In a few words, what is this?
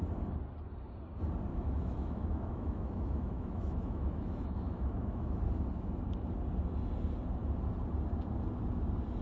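car interior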